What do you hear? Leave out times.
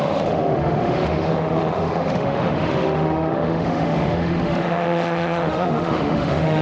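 A pack of 150 cc dirt-track racing karts running together, their small engines buzzing in a steady drone of several overlapping pitches that rise and fall as the drivers accelerate and lift off.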